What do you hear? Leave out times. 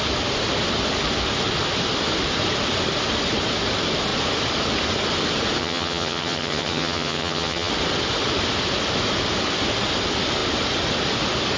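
Small waterfall cascading over rock into a pool: a steady rush of falling water.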